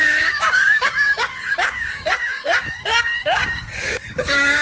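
A person laughing heartily in a rapid string of short ha-ha bursts, about three a second.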